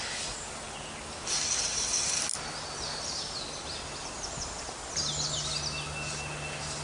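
Birds singing in a series of quick, high, falling notes, with one sharp click about two seconds in and a faint low hum underneath.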